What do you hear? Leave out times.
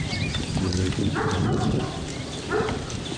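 Horse trotting on the sand footing of a dressage arena under a rider.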